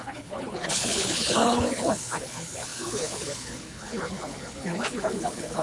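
Dental cleaning equipment hissing in a child's mouth during a teeth cleaning. The hiss starts suddenly about a second in and stops after roughly three seconds, with voices in the background.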